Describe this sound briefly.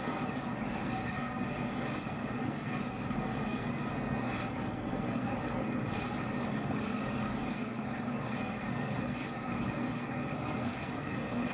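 DoAll vertical metal-cutting bandsaw cutting a curved profile through a metal plate. It runs steadily, with a constant whine and a regular fast ticking over the cutting noise.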